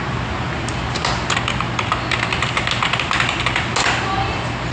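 Typing on a computer keyboard: a quick, uneven run of key clicks starting about half a second in, ending with a louder pair of clicks about three and a half seconds in, over a steady low hum.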